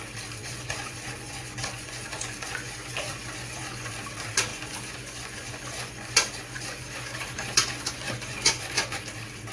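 Wire whisk beating eggs in a stainless steel bowl: a steady swishing, with a handful of sharper clinks as the whisk strikes the bowl's side.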